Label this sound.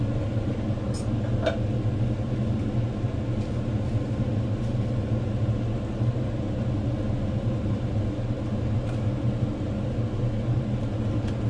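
spatula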